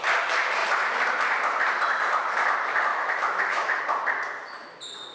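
A small crowd of spectators applauding the end of a table tennis rally. The clapping starts just after the opening and dies away about four and a half seconds in.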